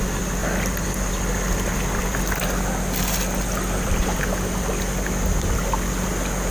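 River water lapping and washing against a rocky bank in a steady wash, with a few faint clicks of fingers breaking apart soft rock about two and a half to three and a half seconds in.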